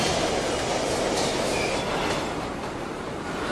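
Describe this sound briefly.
A train running on rails.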